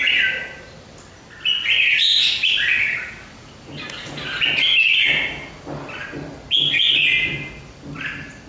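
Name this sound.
bulbul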